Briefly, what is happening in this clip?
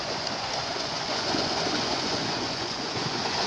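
Steady splashing and churning of shallow water as a crowded catch of fish thrashes inside a net being hauled in by wading fishermen.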